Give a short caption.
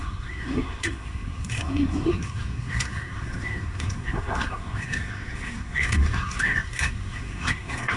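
Hand tools knocking and clinking against metal fittings and hoses in a car's engine bay as a hose and transmission-line fitting are undone, in scattered sharp knocks.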